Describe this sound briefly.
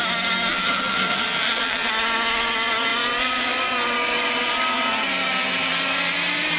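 Several radio-controlled racing boats running at speed on the water, their small engines giving overlapping tones that drift up and down in pitch as the boats go around the course.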